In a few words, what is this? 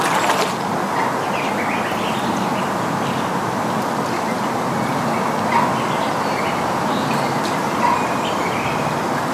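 duck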